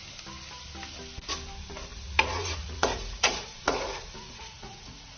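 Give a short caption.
Chopped onion and green chillies frying in oil in a non-stick pan, sizzling steadily while a steel ladle stirs them, with irregular clicks and taps of the ladle on the pan.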